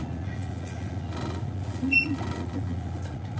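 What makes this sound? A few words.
elevator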